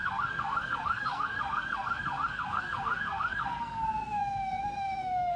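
An emergency-vehicle siren yelping in fast sweeps, about three a second, then switching to one slow wail that falls in pitch and cuts off suddenly near the end. Beneath it runs a steady rush of floodwater.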